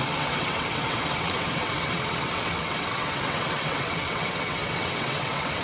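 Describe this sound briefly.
PD2 maize grits milling machine running at a steady, even pitch while it grinds corn, with a faint steady high whine over the mechanical noise.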